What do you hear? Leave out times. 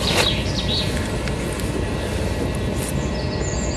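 Steady low outdoor rumble.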